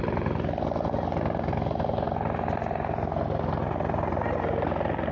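Helicopter coming in low toward a landing pad. Its rotor chops fast and evenly over a steady low drone.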